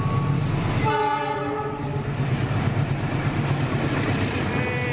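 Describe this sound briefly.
Diesel locomotive of an empty cement freight train running through without stopping, its engine running steadily.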